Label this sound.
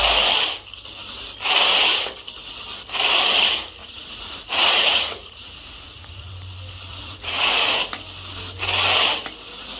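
carpet rake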